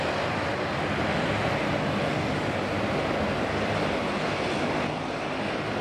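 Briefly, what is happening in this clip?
Jet engines of a Boeing 777-200ER airliner running loudly and steadily as it rolls out along the runway after landing, a dense rushing noise with a low hum of engine tones underneath.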